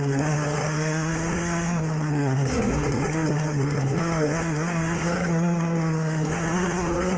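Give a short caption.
Onboard sound of a Formula F race car's four-cylinder engine at racing speed, with wind and road noise.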